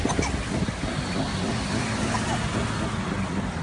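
Car in motion heard from inside the cabin: a steady low rumble of engine and road noise.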